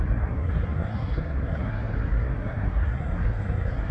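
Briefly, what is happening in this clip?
Steady outdoor rumble of distant vehicles beside a tram line, coming in abruptly and holding at an even level, with a tram still far off down the track.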